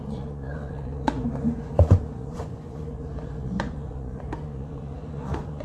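Scattered clicks and knocks, about seven, of a red electric hand mixer's metal beaters being pushed and fiddled into their sockets because they keep falling out; the loudest is a double knock about two seconds in. A steady low hum runs underneath.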